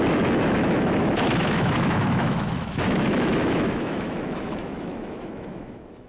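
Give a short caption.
Film-soundtrack artillery bombardment: cannon shots and shell explosions.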